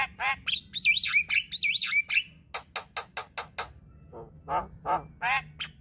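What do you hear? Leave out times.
Javan myna singing.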